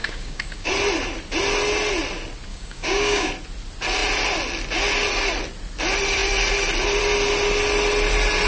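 LEGO Power Functions electric motor and its plastic gear train whirring in a series of short runs of about half a second to a second, then one longer run of about three seconds near the end, each starting and stopping abruptly as it is switched on and off by remote control.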